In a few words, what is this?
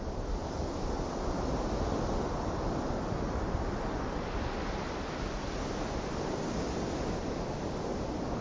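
ocean surf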